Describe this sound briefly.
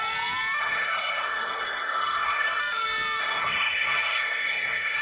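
Several emergency-vehicle sirens sounding at once as ambulances drive off on priority run.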